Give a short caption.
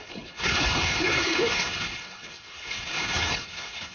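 A cat gives a short meow.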